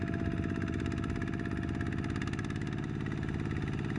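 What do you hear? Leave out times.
Two-wheel walking tractor's single-cylinder diesel engine running steadily under heavy load, pulling a trailer stacked with rice sacks over a muddy track.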